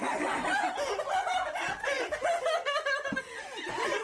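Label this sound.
laughter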